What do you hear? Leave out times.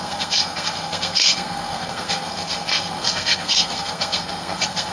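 Scattered light clicks and taps from hands and hardware at a car-body rotisserie.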